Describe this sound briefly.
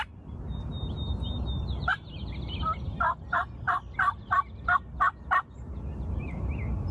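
Wild turkeys calling.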